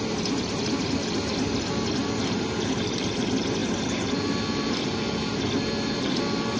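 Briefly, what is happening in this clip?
Desktop FDM 3D printer running mid-print: its stepper motors whir as the print head moves, over the hum of the hotend cooling fan, a steady mechanical sound throughout.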